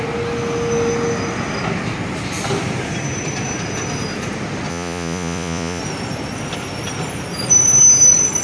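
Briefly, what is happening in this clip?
Steady road traffic noise from passing vehicles.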